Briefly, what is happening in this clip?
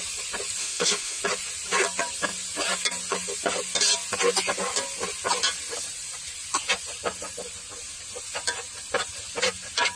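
Chopped garlic sizzling in hot oil as it fries golden in a metal pot. A metal spoon stirs it, scraping and clinking against the pot many times in quick irregular strokes.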